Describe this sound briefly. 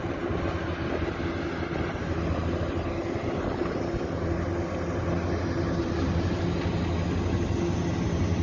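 Kubota DC-105X combine harvesters cutting rice: a steady drone of their diesel engines and threshing machinery.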